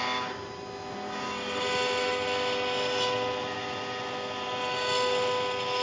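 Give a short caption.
CNC router spindle and bit cutting a wooden blank turning in a rotary chuck: a loud, steady high whine over the rasp of the cut. The whine's pitch shifts a few times as the machine moves.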